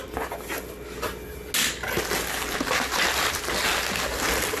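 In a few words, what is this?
plastic packaging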